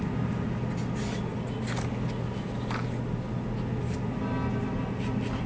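A felt-tip marker writing on paper, a few faint short strokes, over a steady low electrical hum.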